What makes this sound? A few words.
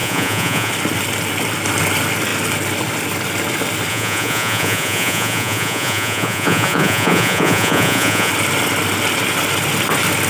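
frying pan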